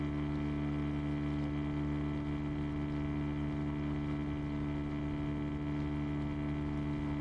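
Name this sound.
engine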